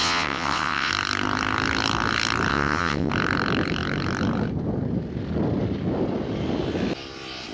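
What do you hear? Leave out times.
Off-road rally race engines revving hard as vehicles pass one after another.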